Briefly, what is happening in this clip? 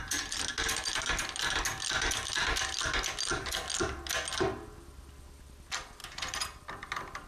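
Shop press working, pressing a brass button into a lathe follow-rest guide.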